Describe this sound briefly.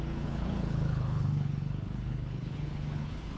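Motor vehicle engine running on a city street, a steady low drone over traffic noise.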